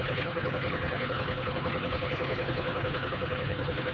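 Mitsubishi Fuso 4M42 four-cylinder common-rail diesel engine idling steadily at about 620–650 rpm with an even pulsing beat and a steady whine. The engine is being checked for a misfire, with a fault code for cylinder 4's injector.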